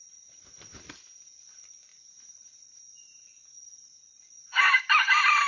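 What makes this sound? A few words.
rooster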